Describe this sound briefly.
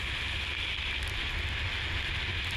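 Wind buffeting and wet-road tyre spray heard from the GoPro mounted on a Yamaha T-Max 530 scooter riding in heavy rain, with raindrops ticking against the camera housing.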